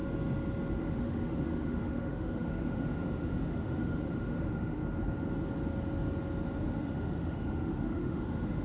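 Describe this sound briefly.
Cabin noise of a Boeing 737-700 in flight, heard from a window seat over the wing: the steady roar of its CFM56 turbofan engines and the airflow, with a couple of faint steady tones over it.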